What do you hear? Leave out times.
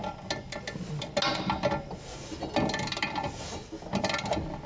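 Socket ratchet wrench clicking in rapid runs, tightening the nuts on the bolts of an impeller kit on a snow blower's impeller blade.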